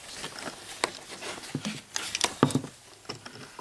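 Irregular light clicks and knocks of hands handling things in an engine bay, with the loudest knock about two and a half seconds in.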